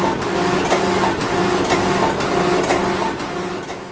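Industrial flatbed knitting machine running, its carriage travelling across the needle bed with a steady whine broken by sharp clicks that come in pairs about once a second. The sound fades out near the end.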